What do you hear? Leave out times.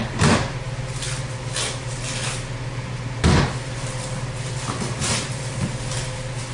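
Knocks and thuds of sofa parts being lifted out of their shipping box and set down.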